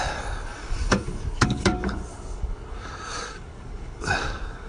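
A few sharp metal knocks and clinks, some ringing briefly, from a Swagman e-Spec bike rack's crossbar being handled and fitted onto the rack's main frame. The loudest come between one and two seconds in, over a low rumble of wind on the microphone.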